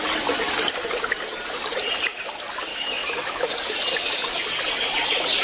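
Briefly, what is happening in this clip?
Water trickling steadily, with birds chirping and calling over it in short repeated notes.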